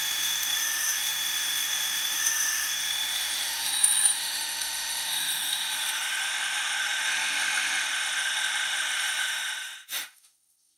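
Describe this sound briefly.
A few sharp hammer taps on a centre punch marking a metal plate.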